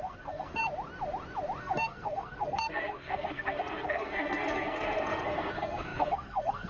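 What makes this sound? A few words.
siren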